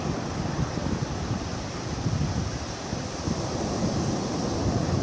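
Ocean surf breaking and washing up a sandy beach, a steady rush of water, with wind buffeting the microphone.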